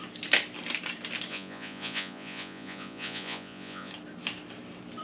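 Irregular small clicks and taps of handling a headphone cable's 3.5 mm plug while a threaded jack adapter is screwed onto it, over a faint steady hum; the sharpest click comes just under half a second in.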